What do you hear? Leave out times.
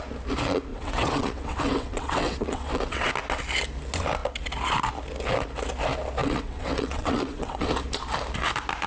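Close-miked biting and chewing of chunks of freezer frost: a dense, steady run of crunchy, squeaky crunches.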